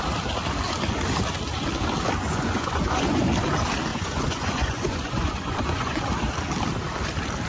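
Dog sled gliding along a packed-snow trail: steady hiss and rumble of the runners on the snow, with wind buffeting the microphone.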